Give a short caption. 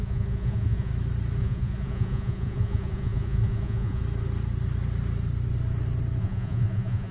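A John Deere loader tractor's diesel engine running at a steady throttle as the tractor drives, heard close up from the tractor itself.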